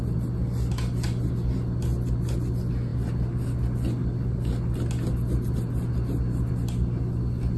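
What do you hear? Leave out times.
A cloth rubbing and wiping over the skin of a carved pumpkin: soft, irregular rustles and small scrapes over a steady low hum.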